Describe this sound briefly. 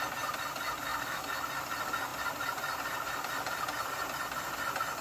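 Indexable-insert face mill cutting 3/8-inch steel angle on a hand-fed milling machine, taking the mill scale off.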